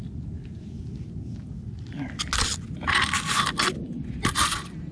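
Gravel and dry dirt crunching and scraping close to the microphone a few times in the second half, as the crouching man shifts on the ground, with one sharp click about four and a half seconds in, over a low steady rumble.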